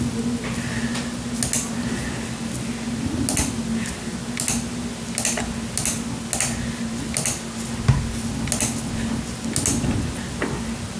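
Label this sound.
computer mouse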